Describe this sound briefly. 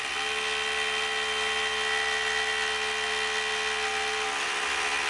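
DeWalt DCH263B cordless brushless SDS-Plus rotary hammer drilling into concrete, running steadily under load.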